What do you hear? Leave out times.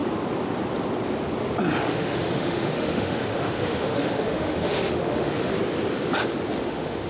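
Steady rush of a river pouring over a weir, heard from the bank.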